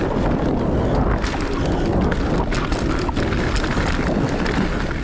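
Mountain bike riding down a dirt singletrack: steady wind rumble on the microphone with tyre noise and frequent small rattles and knocks of the bike over bumps.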